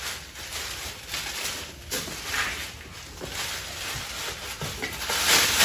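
Blue plastic tarp rustling and crinkling as it is worked over a mule's head and neck, in irregular surges, the loudest rustle near the end as it is pulled off her head.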